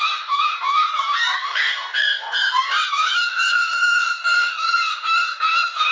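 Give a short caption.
Red-legged seriema calling.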